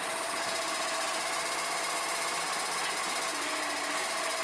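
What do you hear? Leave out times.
Iveco Acco garbage truck's diesel engine running steadily with a rattle, together with the Bucher side-loader's hydraulics as the automated arm lifts and tips wheelie bins. Several steady whining tones hold throughout.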